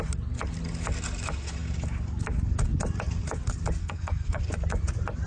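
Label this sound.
knife chopping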